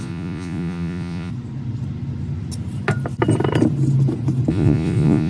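Light metallic clinks and knocks of a chainsaw's cylinder and crankshaft assembly being handled on a bench while its crankcase mating surface is wiped with a rag, mostly in a cluster a little past halfway. A steady low hum sits underneath.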